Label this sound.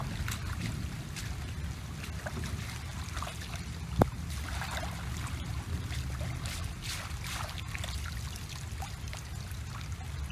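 water splashing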